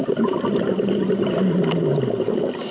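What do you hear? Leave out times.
Scuba diver breathing through a regulator underwater.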